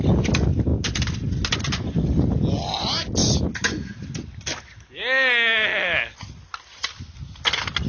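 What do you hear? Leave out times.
Skateboard wheels rumbling over concrete, broken by sharp clacks of the board's tail and deck hitting the ground as tricks are popped and landed.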